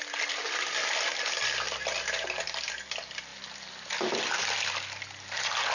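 Clams in their shells tipped into a hot oiled wok and stirred with a spatula: the hard shells clatter and click against each other and the pan over the sizzle of frying oil and garlic.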